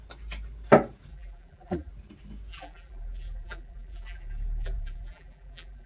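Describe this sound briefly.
Tarot cards handled and dealt onto a wooden-sounding tabletop.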